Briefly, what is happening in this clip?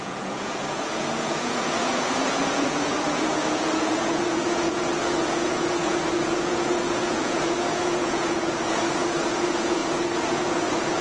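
Standing ICE high-speed train power car's cooling fans spinning up.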